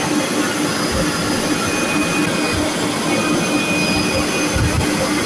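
Handheld hair dryer blowing steadily on hair being brushed with a round brush.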